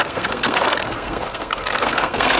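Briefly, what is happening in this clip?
Car driving slowly over a rough unpaved road, heard from a dashcam inside the car: a steady rushing of tyres on gravel and dirt with many irregular clatters and knocks from the body rattling over the bumps.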